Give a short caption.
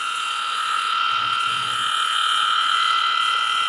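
Pneumatic engraving handpiece driving a graver through a metal plate, a steady high-pitched buzz as it cuts a scroll line on its own with no hand pressure.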